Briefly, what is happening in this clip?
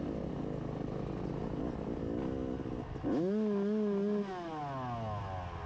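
Dirt bike engine revving and backing off.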